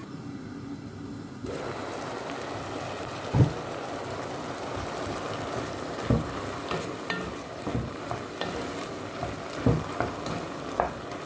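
Cubed chicken fillet frying with onion, garlic and turmeric in a nonstick pot, sizzling steadily. The sizzle is muffled at first and grows suddenly louder about one and a half seconds in. A wooden spoon stirs the chicken, knocking against the pot a few times.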